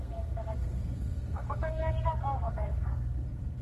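Steady low rumble of the Garinko III drift-ice sightseeing ship's engines under way as it moves away from the quay through drift ice.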